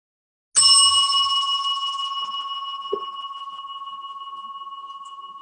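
A metal chime struck once, ringing with a clear high tone and fainter overtones that fade slowly over about five seconds before being cut short near the end.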